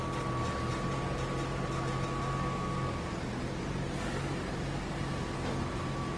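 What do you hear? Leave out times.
Steady hum of industrial machinery running.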